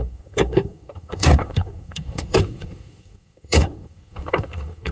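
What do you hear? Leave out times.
LEGO Technic plastic parts being fitted together by hand: irregular sharp clicks as pins and axles are pressed into beams and gears.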